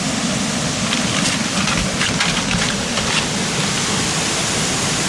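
Steady rushing of a creek flowing close by, with a few faint clicks in the middle.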